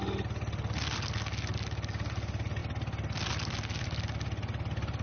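A low, fast-pulsing engine rumble for the toy tractor, running steadily, with brief rushes of noise about a second in and again past three seconds.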